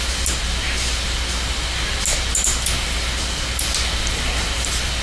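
A few scattered computer mouse clicks, two or three close together in places, over a faint steady low hum.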